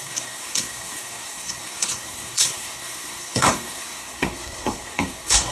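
Plastic fan blade and homemade galvanized-wire puller knocking and clicking as they are lifted off the fan's motor shaft. There are scattered light clicks at first, then a louder knock a little past halfway and a few more knocks close together near the end.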